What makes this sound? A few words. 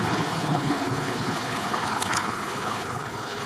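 vehicle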